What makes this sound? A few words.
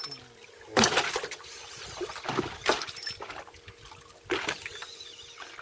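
water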